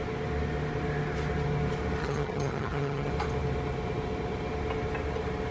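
Steady electrical hum of a kitchen appliance, with a few faint light clicks as a plastic spatula touches the pot while spaghetti is lifted into a baking dish.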